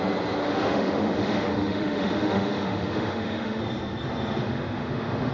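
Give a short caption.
Boeing 747 jet airliner climbing out overhead after takeoff.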